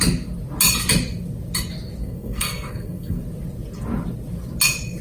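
A spoon clicking against a bowl now and then while stirring a chopped tomato and basil bruschetta mixture: a handful of short, irregular clicks.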